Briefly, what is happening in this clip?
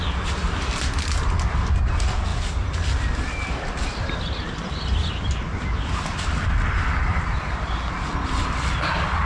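Birds chirping and singing over a low rumble of wind on the microphone.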